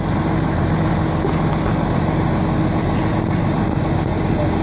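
A gasoline-fed car fire burning steadily at the rear of a sedan, a continuous low rumble with a steady low hum under it.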